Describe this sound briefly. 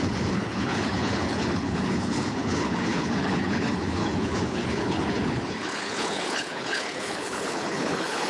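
Freight cars of a manifest train, mostly tank cars and a boxcar, rolling past close by, with steel wheels clicking over the rail joints.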